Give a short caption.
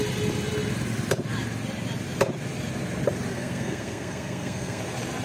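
A steady engine hum, like a vehicle idling, with about five sharp chops of a heavy knife cutting fish down onto a wooden chopping block.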